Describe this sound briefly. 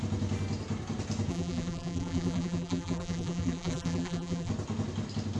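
Small motorcycle engine idling steadily.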